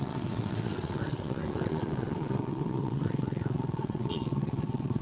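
A small engine idling steadily close by, its firing heard as a fast, even pulse.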